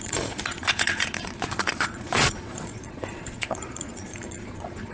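Snow crab legs being cracked and picked apart by hand and eaten: a quick run of sharp cracks and clicks over the first couple of seconds, a short rustle, then only a few scattered clicks.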